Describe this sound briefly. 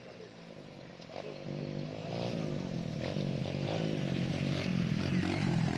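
Several enduro motorcycles riding past one after another, their engines revving, each rising and falling in pitch as it goes by.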